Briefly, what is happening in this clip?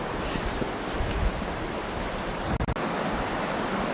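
Mountain stream rushing steadily over its stony bed.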